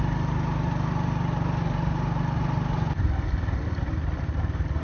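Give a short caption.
Small motorcycle engine running steadily while riding, heard from the rider's seat, its tone shifting a few times along the way. Three sharp knocks break through, spread across the ride.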